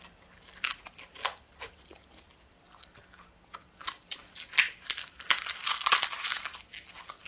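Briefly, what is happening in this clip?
Close-up biting and crunchy chewing of thin sheets of edible colored paper, heard as clusters of crisp crackles with short pauses between.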